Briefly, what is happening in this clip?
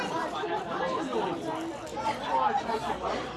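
Indistinct chatter of children's voices, with no words clear.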